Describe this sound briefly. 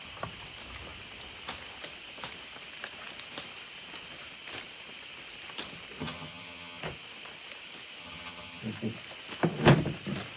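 Steady high hiss of jungle background, with scattered short clicks and knocks from a fishing net and its weights being handled in a small fibreglass boat.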